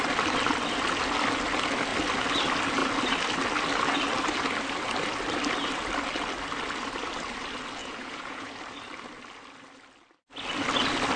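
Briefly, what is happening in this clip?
Steady running-water sound like a trickling stream.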